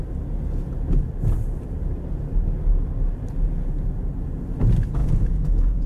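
Car moving along city streets: a steady low rumble of road and wind noise, rising and falling slightly.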